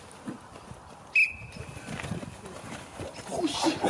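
One short, sharp blast on a referee-style whistle about a third of the way in. It is the start signal for the rugby lineout lifters to launch their jumpers.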